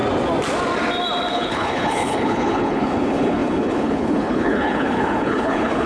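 Steady, reverberant din of an indoor futsal match in play, with players' voices and a few short, high squeaks.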